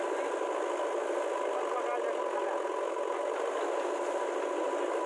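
Heavy machinery's diesel engine running steadily.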